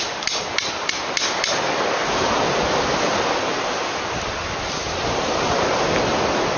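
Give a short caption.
A wooden tent stake being hammered into the ground.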